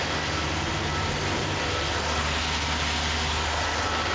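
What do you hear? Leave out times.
A farm engine running steadily: an unbroken low mechanical drone and hum.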